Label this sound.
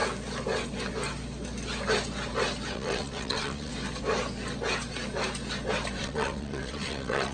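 stirring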